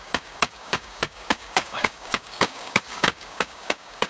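A steady run of sharp knocks, about three and a half a second, evenly spaced throughout.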